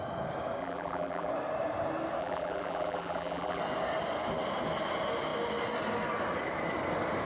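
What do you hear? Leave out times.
Southeastern Electrostar electric multiple-unit trains running past a platform: a continuous rumble and clatter of wheels on the track, with a high electric whine that bends up and down.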